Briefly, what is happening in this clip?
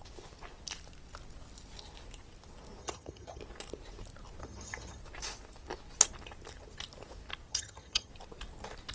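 Close-up mouth sounds of a person eating chicken and rice by hand: chewing, wet lip smacks and crunchy bites, giving many sharp clicks.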